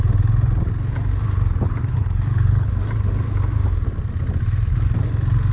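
Motorcycle engine running steadily at low speed over a rough dirt track, with a faint knock from the ride about one and a half seconds in.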